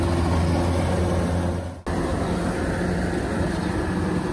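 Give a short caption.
Kubota DC-105X combine harvester running at work: a steady, loud low diesel drone under a dense clatter of the threshing and cutting machinery.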